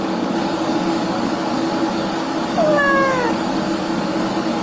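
A kitten meows once, a short call falling in pitch, about three seconds in, over a steady low hum.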